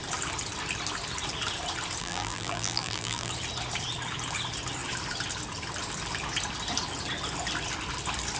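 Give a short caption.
Small garden fountain trickling steadily, thin streams of water spilling over the rim of its metal flower-shaped basin.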